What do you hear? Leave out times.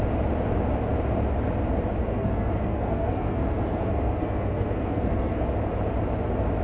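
Cessna 152's four-cylinder Lycoming engine and propeller droning steadily in flight, heard from inside the cockpit along with rushing airflow.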